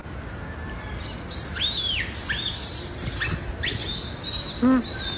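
Birds chirping, a run of short calls that rise and fall, over a steady hiss. One short lower-pitched call comes about five seconds in.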